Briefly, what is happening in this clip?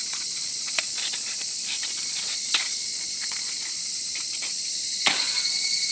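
Insects chirping in a steady high trill.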